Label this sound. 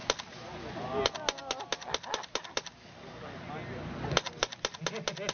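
rifle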